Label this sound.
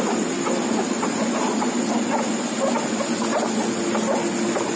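puppies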